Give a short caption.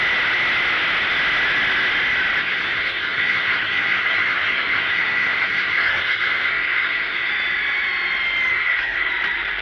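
Sportsman dirt-track race car's engine heard from inside the cockpit, loud, with a high steady whine over it. The pitch falls as the car slows.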